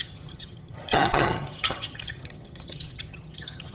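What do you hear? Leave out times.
Close-miked eating: chewing and mouth sounds with scattered clicks of dishes and cutlery, and a few louder knocks, over a faint steady low hum.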